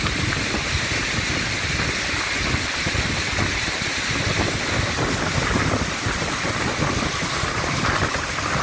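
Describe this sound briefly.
Waterfall: white water pouring over rock in a steady, even rush.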